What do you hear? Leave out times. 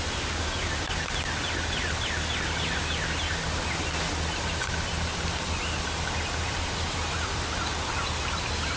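Wild turkeys calling softly in a long run of faint, short, repeated calls over a low steady hum.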